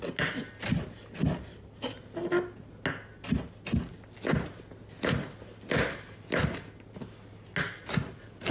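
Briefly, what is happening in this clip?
Chef's knife chopping onion finely on a wooden cutting board.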